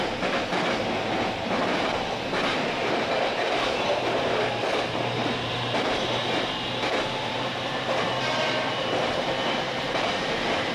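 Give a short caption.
JR 817 series electric train running and gathering speed, heard from inside the cab: wheels clicking over rail joints, the clicks coming closer together, over a steady running noise with a faint motor whine rising in pitch.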